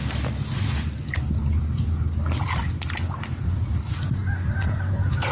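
A hand groping in the wet mud of a field-crab burrow among rice plants: scattered soft squelches and a few short clicks over a low rumble.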